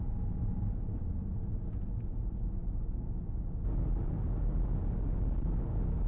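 Engine and road noise inside the cab of a VW T3 Syncro van on the move, a steady low drone. A couple of brief clicks come near the start, and the noise grows a little louder and brighter about halfway through.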